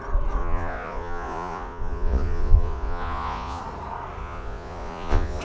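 Low, uneven rumbling on the microphone as it is carried around the car, then a single sharp click near the end as the 2010 Kia Optima's rear door is opened.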